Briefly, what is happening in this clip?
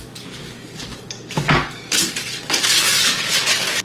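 Kitchen handling as cooked rice is spooned and spread onto parchment-lined plastic dehydrator trays: a few sharp clicks and knocks of the spoon and trays.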